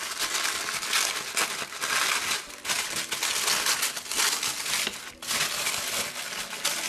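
Thin wrapping paper crinkling and rustling in irregular bursts as hands peel open a sealed package and unfold the wrap.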